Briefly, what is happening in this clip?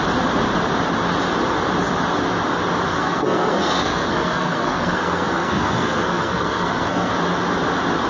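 Steady rushing noise, with about half a dozen brief, sharp thumps scattered through it from bare feet striking a hard floor as a dancer moves.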